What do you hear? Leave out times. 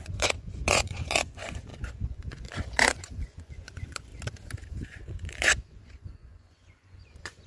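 Tapping knife scraping and cutting into the fibrous flower stalks and leaf bases at the crown of a toddy palm.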